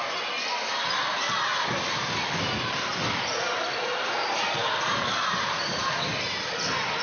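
A basketball dribbled on a hardwood gym floor, a run of echoing bounces, over a steady murmur of crowd voices in a large gym.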